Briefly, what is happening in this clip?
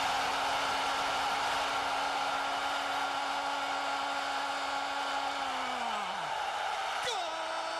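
A football commentator's drawn-out goal shout in Spanish.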